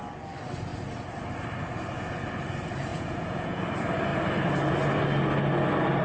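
Large four-engine military transport aircraft flying low overhead, its engine noise growing louder through the second half. A low steady hum comes in near the end.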